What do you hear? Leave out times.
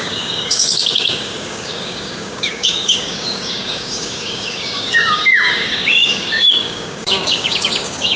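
Several songbirds singing, with quick high trills and repeated short phrases that sweep downward in pitch.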